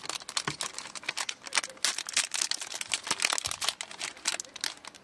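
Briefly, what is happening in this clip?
Plastic packaging crinkling and crackling as a small packet is unwrapped by hand.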